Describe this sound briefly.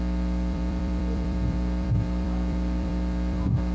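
Steady electrical mains hum in the microphone and sound system, low in level.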